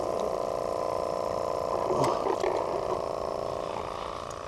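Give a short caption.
A few sharp knocks and clicks of fishing gear being handled while someone moves about on the bank.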